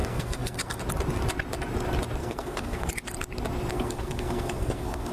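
Close-miked chewing of a frozen ice cream bar: a run of irregular crackly clicks, over a steady low hum.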